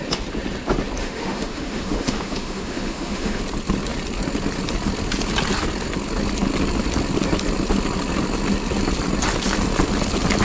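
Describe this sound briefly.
Electric mountain bike rolling over a rough, stony and leaf-covered forest trail: continuous tyre noise and rattling of the bike over bumps, with a steady low rumble.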